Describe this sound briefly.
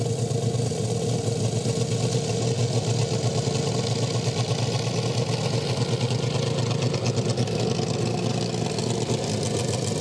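Radial engine of a large RC model airplane running loud and steady.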